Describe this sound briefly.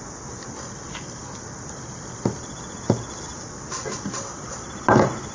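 Light clicks and knocks of aluminum replica-blaster parts being handled and set down on a cutting mat.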